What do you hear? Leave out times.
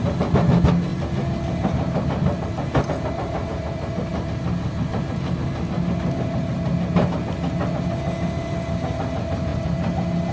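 Caterpillar 336E excavator's diesel engine running steadily with a whine, its crusher bucket working rubble.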